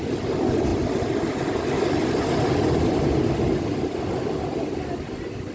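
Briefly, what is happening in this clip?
Sea waves breaking and washing up onto a beach of rounded stones, in two surges.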